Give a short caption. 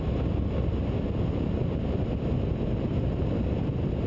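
Honda ST1300's V4 engine running at road speed under heavy wind rush, steady throughout.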